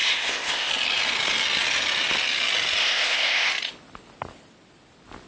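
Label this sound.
foam gun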